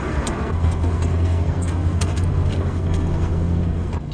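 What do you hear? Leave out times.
Camper van driving, heard from inside the cab: a steady low engine and road drone with small rattles and clicks.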